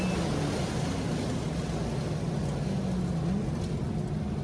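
Mazda RX-7 FD rotary engine heard from inside the cabin while the car is under way, played back at 1.5× speed so it sounds higher and busier, like a three-rotor 20B. It runs at a fairly steady part-throttle drone, its pitch dipping and rising slightly about three and a half seconds in.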